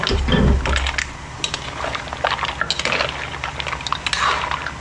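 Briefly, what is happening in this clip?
A utensil stirring a pot of seafood in coconut milk, clinking and scraping against the pot again and again at an uneven pace.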